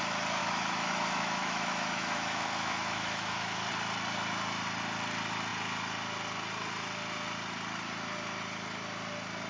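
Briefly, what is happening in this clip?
The small gasoline engine of a walk-behind wire-burying machine running steadily under load as it cuts underground dog-fence wire into the lawn.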